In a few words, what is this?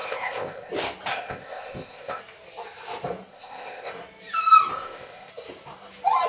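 dog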